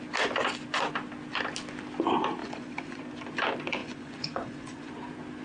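Light, irregular clicks and taps from the plastic housing of a GONGJUE GJ-8018 hot air gun being handled and opened up by hand, about a dozen sharp ticks over a few seconds.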